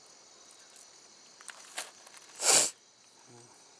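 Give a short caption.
Scattered clicks and short scrapes of a metal spray wand's valve being worked with pliers.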